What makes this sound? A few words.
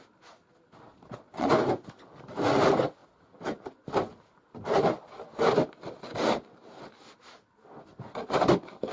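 snow shovel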